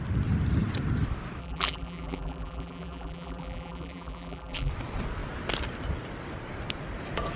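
Hands laying a fire in a small metal camping wood stove: several sharp snaps and clicks of driftwood twigs and stove parts, the loudest near the end, over a steady hiss. A low rumble dies away after about a second.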